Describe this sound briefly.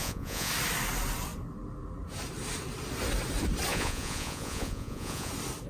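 A hand rubbing across the cotton bed sheet of a capsule-hotel mattress, a steady rustling hiss.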